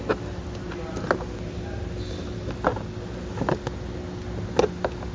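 Several short, sharp clicks of a hand wire crimper working a blue three-way butt connector onto wires, over a steady low hum.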